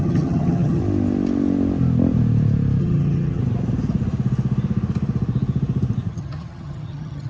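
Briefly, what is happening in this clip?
Custom Yamaha Cygnus X scooter engine, a 125 cc single, running loudly with its note rising and falling.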